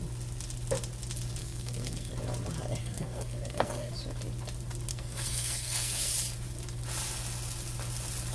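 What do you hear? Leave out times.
Pancake batter sizzling in a hot nonstick frying pan.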